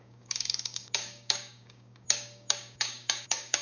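A torque wrench's ratchet head clicking as connecting-rod cap bolts are drawn up to torque: a quick run of clicks about half a second in, then single sharp clicks that come closer together toward the end.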